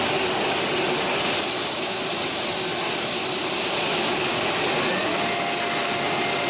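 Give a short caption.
Marble-processing machinery running wet: a multi-head slab polishing line, circular saw blades cutting marble slabs under water spray, and a grinding head working a marble block.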